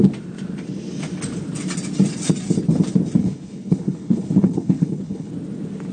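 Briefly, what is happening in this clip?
Distant fireworks going off in quick succession: a rapid run of dull pops and booms.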